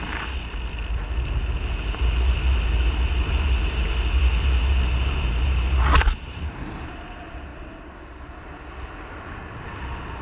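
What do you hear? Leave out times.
Rushing airflow and wind buffeting on the microphone of a paraglider in flight, a steady rumble and hiss.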